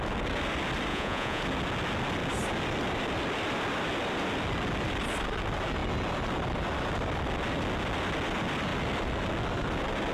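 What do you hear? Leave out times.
Loud, steady rush of wind and road noise from a moving car, with wind buffeting the microphone.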